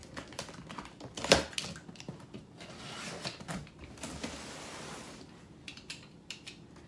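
A cardboard shipping box being handled and opened: a string of clicks and knocks, one sharp knock about one and a half seconds in, and a few seconds of steady tearing or rustling noise in the middle.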